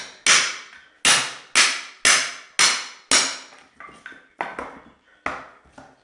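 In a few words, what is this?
hammer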